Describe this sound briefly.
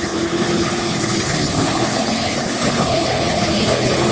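Engine of the pulling tractor 'Ruff Stuff' running at full power under load as it drags the weight sled.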